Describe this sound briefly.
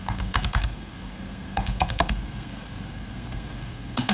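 Trackpoint buttons on a ThinkPad's Alps replacement touchpad being pressed.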